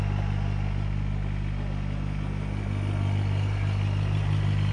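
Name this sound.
tractor engine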